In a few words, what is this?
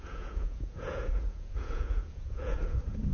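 breathing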